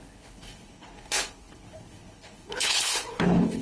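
Metal clicks and clacks of a Kral A12 semi-automatic 12-gauge shotgun's action being worked by hand: one sharp click about a second in, then handling rattle and a loud clack as the bolt is drawn back near the end.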